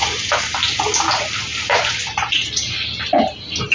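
Chopped red onions sizzling as they drop into hot oil in a kadai. A strong hiss dies down after about two seconds, leaving scattered pops and crackles.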